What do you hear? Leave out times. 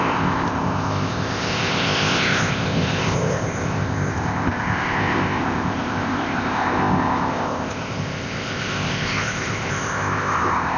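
Busy highway traffic.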